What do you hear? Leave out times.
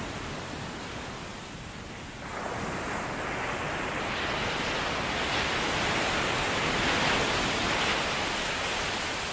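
Ocean surf on a beach.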